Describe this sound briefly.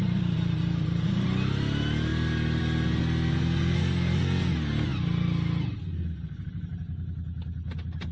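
Can-Am Outlander 570 ATV's V-twin engine revving hard again and again, its pitch rising and falling as the bogged-down quad tries to power out of soft peat.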